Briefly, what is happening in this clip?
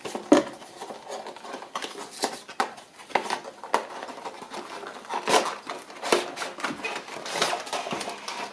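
Packaging being handled.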